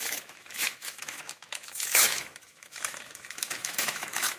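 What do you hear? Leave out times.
Paper courier mailer bag being torn open and crinkled by hand: repeated rips and rustling in irregular bursts.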